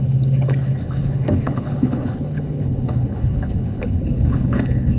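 Kayak paddle strokes with water lapping against the plastic hull of a bow-mounted-camera kayak, one sharp knock about one and a half seconds in, and a steady low hum underneath.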